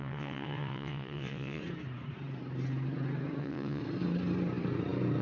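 A motor vehicle engine running steadily. Its pitch rises briefly about four seconds in, settles back, then cuts off suddenly.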